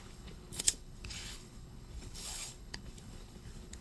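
Trading cards being handled: cards sliding against one another in two short scraping swishes, with a few light clicks as card edges tap together.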